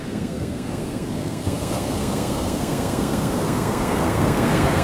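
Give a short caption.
Ocean surf: waves breaking and washing up the shore, a steady rush that swells and ebbs in three slow surges.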